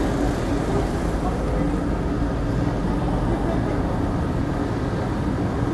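A steady, loud low roar of mechanical noise with no distinct events.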